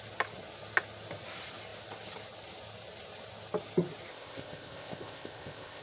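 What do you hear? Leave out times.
Irregular light clicks and knocks of hand tools and wood being worked and handled at a workbench, over a steady background hiss.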